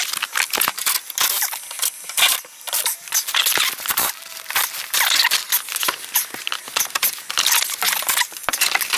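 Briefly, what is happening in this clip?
Close, irregular crinkling, rustling and clicking as a technician handles foil-faced duct insulation, piping and tools in a tight space.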